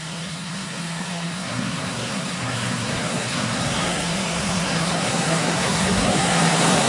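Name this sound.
car engine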